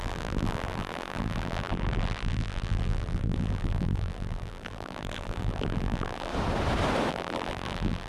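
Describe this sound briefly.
Wind buffeting the microphone in gusts, with small waves washing onto a sandy beach.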